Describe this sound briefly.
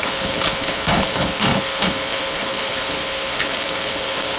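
VLF natural-radio receiver output: an irregular crackle of sferics, the sharp radio clicks sent out by distant lightning strokes, over a steady buzz of power-line hum.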